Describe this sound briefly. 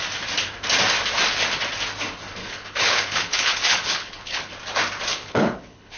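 Plastic steam-bending bag crinkling and rustling as it is handled on a workbench.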